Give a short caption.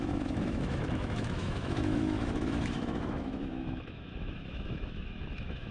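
Dirt bike engine being ridden on a trail, revving up in several bursts of throttle and dropping back between them.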